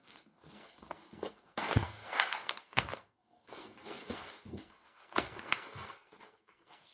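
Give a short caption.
Cardboard shipping box and kraft-paper coffee bean bags rustling and crinkling as they are handled and lifted out.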